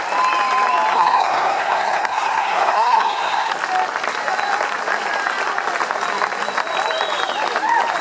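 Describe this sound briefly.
Audience applauding steadily after a concert, with voices calling out over the clapping.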